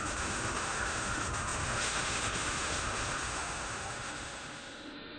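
Water from a small garden waterfall splashing steadily into a rock-lined pond, growing fainter over the last two seconds.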